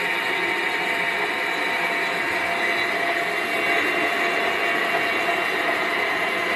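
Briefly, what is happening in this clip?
Flipkart SmartBuy 500-watt mixer grinder running steadily, grinding coriander in its steel jar with the lid held down by hand.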